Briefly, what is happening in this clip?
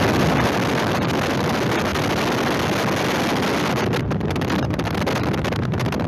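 Steady rushing noise of wind on the microphone mixed with the rumble of a car on the road, heard from a car window open to the air.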